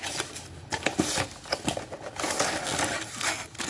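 Hands handling a cardboard product box and clear plastic packaging: irregular rustling, crinkling and small clicks.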